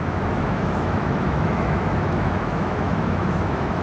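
Steady, even background noise with no clear strokes or tones, swelling slightly in the first second and then holding.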